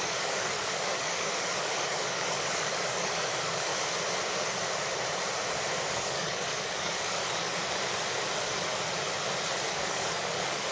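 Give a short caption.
Whitewater river rapids rushing, a steady unbroken rush of churning water.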